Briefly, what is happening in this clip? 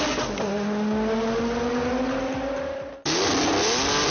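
Two drag cars launching and running at full throttle down the strip, their engines rising in pitch and dropping back at each gear change.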